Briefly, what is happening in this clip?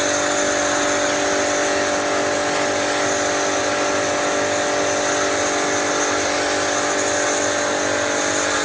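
Electric pressure washer running steadily, its motor humming under the hiss of the water jet spraying into an air-conditioner's blower and coil.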